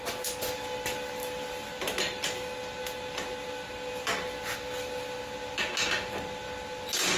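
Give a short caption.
Cordless impact wrench in about half a dozen short bursts, loosening the bolts that hold a tack-welded push bar to a van's front frame.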